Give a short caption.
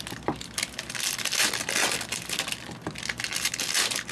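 Foil wrappers of Panini Prizm football card packs crinkling and tearing open, with cards sliding and being flipped through in between.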